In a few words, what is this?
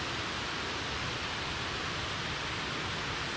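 weir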